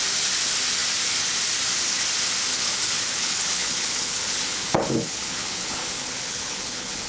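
Red wine sizzling and hissing as it boils hard in a very hot pan, reducing quickly. A sharp knock about five seconds in, after which the hiss eases slightly.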